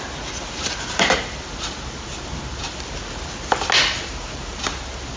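Near-quiet room with two light clicks of small accessory pieces being handled on a tabletop, about a second in and about four seconds in.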